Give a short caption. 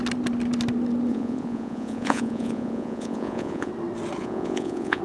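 Hands handling cardboard packaging, with scattered light clicks and rustles.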